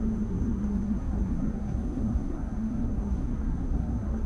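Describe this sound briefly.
A vehicle driving on a dirt road, heard from inside the cab: a steady, even rumble of engine and road noise.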